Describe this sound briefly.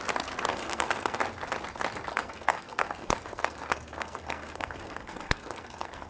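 Crowd applauding, many hands clapping at once.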